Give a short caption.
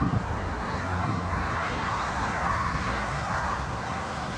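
Gusty wind buffeting the microphone with irregular low thumps, over a steady rushing roar from a Boeing 777-300's jet engines on final approach in a strong crosswind.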